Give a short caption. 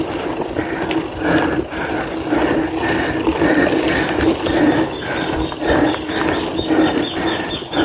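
Mountain bike rolling along a paved lane.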